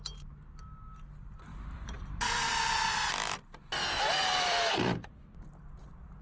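Cordless drill driver driving a screw through a steel angle bracket into a timber joist: two loud runs of the motor of about a second each with a short pause between, the pitch falling during the second run. A few light clicks come before it.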